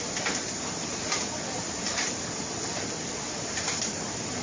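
Concept2 rowing machine's air-resistance flywheel whirring steadily as it is rowed hard, with a few short clicks along the way.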